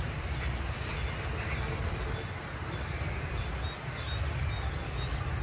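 Nylon tent fabric rustling as it is handled and pulled on a guy line, over a steady low rumble, with a few faint bird chirps.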